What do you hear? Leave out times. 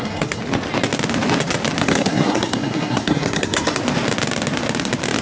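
Aerial fireworks display: shells bursting in a rapid, continuous barrage of bangs and crackles.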